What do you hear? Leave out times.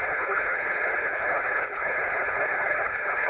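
A Yaesu portable shortwave transceiver's speaker hissing with 40-metre band noise, with a thin steady whistle in the hiss: the weak signal of a 1-milliwatt homebuilt beacon close to the noise.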